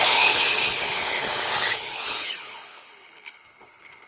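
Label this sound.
miter saw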